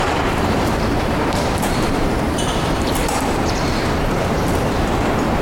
The last recording inside the great hall, the conditions were quite difficult since the wind was constantly blowing on this peak...